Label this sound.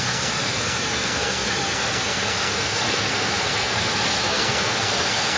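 waterfall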